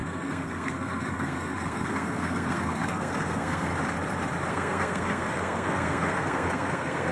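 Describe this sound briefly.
Yanmar YH700 rice combine harvester working in the field: its diesel engine runs steadily under the rushing noise of the cutting and threshing machinery and crawler tracks.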